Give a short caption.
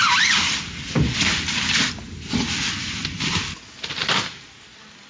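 Nylon shell of a puffy sleeping bag rustling and crinkling as it is shaken out and spread by hand, in a series of swishes with a few soft thumps.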